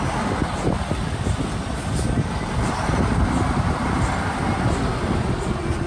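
Shantui DH17B2 bulldozer at work, its diesel engine running steadily with irregular clanks and knocks mixed in.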